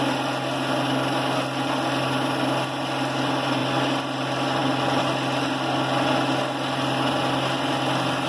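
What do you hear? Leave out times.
35mm film projector running steadily, its motor and film mechanism making a constant mechanical noise.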